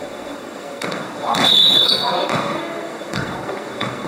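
A referee's whistle blown in one short blast about one and a half seconds in, echoing in a gymnasium, followed by a couple of sharp knocks of a basketball bouncing on the hardwood floor.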